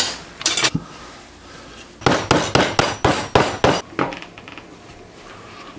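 Small hand hammer tapping: a few light taps, then a quick run of seven sharp blows at about four a second, and one last tap just after.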